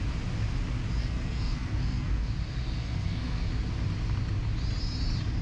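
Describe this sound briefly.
Mazda ND Roadster's inline-four engine and road noise while driving, heard from inside the car.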